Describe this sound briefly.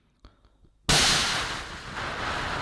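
A man's mouth-made imitation of a shoulder-fired Javelin missile launch.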